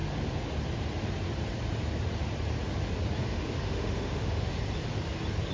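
Steady rushing of a shallow stream running over rocks, with a low rumble underneath.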